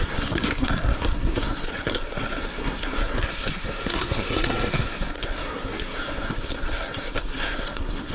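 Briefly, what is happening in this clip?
Mountain bike ridden over a dirt singletrack: tyre noise and the chain and frame rattling with many small knocks over bumps, over a steady low rumble of wind on the microphone.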